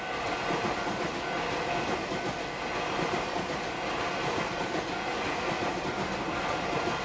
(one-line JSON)
{"title": "Changshun St., Changhua City - in the railroad crossing", "date": "2017-02-15 14:56:00", "description": "On the railroad crossing, The train runs through, Traffic sound\nZoom H2n MS+XY", "latitude": "24.09", "longitude": "120.55", "altitude": "24", "timezone": "Asia/Taipei"}